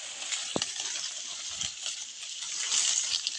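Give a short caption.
Leaves and branches of forest undergrowth rustling and brushing as they are pushed aside and handled, with scattered sharp clicks and snaps.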